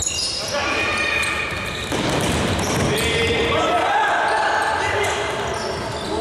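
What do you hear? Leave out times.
Futsal being played in a large, echoing sports hall: players' voices shouting and calling throughout, with the ball being kicked and bouncing on the wooden floor.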